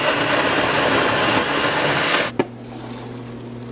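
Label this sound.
blender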